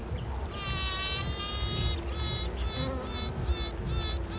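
Bees buzzing: a long pitched buzz held for over a second, then a run of short repeated buzzes about three a second.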